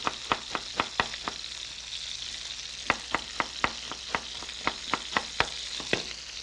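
Chef's knife slicing onions on a wooden cutting board, the blade striking the board about four times half a second in two runs with a pause of about a second and a half between them, over a steady hiss.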